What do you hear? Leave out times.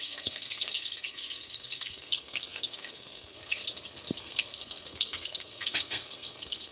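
Whole masala-stuffed brinjals shallow-frying in hot oil in a kadhai: a steady sizzle with frequent small crackles and pops.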